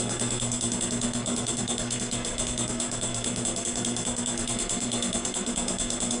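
Rapid, even ticking, about eight ticks a second, over a low steady hum.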